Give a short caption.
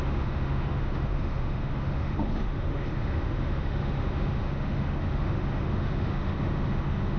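Motorhome driving, heard as a steady engine and road drone.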